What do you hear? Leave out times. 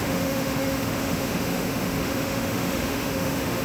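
Steady roar of a glass shop's gas-fired furnace and blowers.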